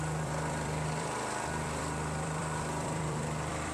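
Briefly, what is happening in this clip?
Predator 212cc single-cylinder engine on a plate compactor, run in on its break-in, taken from idle to high throttle.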